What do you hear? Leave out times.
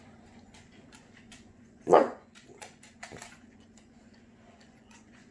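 Small dogs vocalising.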